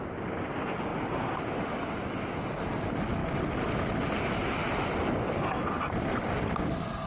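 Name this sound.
wind noise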